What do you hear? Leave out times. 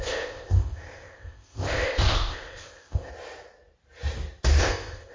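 Irregular thuds of trainers landing on a wooden floor during reverse lunge hops, each with a sharp, heavy exhale from the exerciser.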